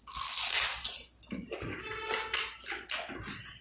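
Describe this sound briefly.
Close-up chewing of rice and fish fry.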